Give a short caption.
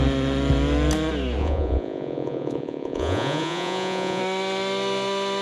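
Two-stroke chainsaw running at high revs.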